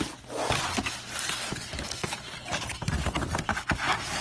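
Cardboard packaging being handled: box flaps and cardboard inserts lifted, slid and scraped against each other, with scattered sharp knocks and clicks throughout.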